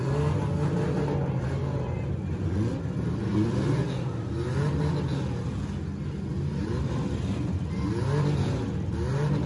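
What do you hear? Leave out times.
Several demolition derby cars' engines revving hard at once, their pitches rising and falling as they accelerate, back up and ram each other, with now and then a brief bang from the cars hitting.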